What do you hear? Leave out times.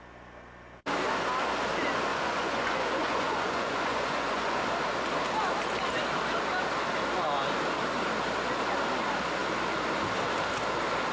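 Shallow stream water rushing steadily over a rocky bed.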